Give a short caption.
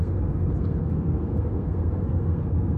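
Steady low rumble of an airliner cabin in flight: engine and airflow noise, unchanging throughout.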